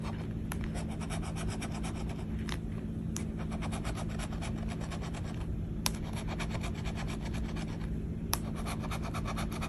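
A scratcher tool scraping the coating off a scratch-off lottery ticket in quick, repeated strokes, with a few sharper ticks along the way. It is faint.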